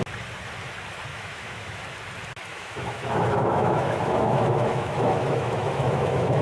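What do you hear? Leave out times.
Thunder rumbling in a thunderstorm, with rain hissing underneath.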